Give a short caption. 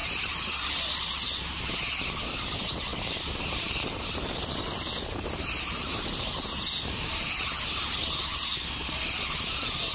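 Tractor engine running steadily while a tractor-mounted bale wrapper turns a round bale.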